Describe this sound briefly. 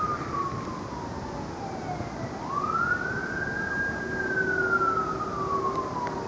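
Wailing siren.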